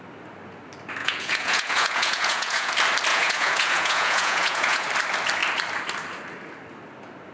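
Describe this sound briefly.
Audience applauding.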